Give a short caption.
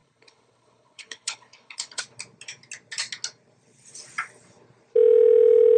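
Desk telephone being dialled: about a dozen sharp plastic clicks of the keypad buttons, a short rustle as the handset is raised.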